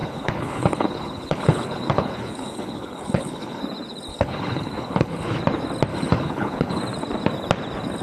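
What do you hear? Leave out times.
Aerial firework shells bursting one after another: sharp bangs over a continuous rumble and crackle.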